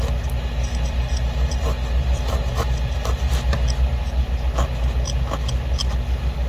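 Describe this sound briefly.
Felting needle repeatedly stabbing into a tiny piece of wool against a felt pad.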